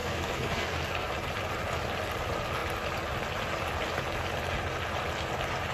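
Stir-fried sausage and vegetables sizzling steadily in a hot wok as cooked rice is spread over them.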